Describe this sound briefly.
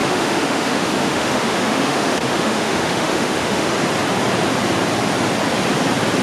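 Waterfall, with falling water making a steady, even rush.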